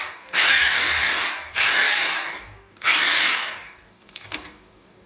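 Stick blender's electric mini chopper attachment whirring in short pulses, about four bursts of a second or so each, as it chops red onion and bell pepper. It stops about three and a half seconds in, and a few light knocks follow.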